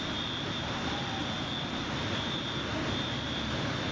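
Fire engine diesel engines running as the apparatus moves off, a steady heavy rumble with a steady high tone over it.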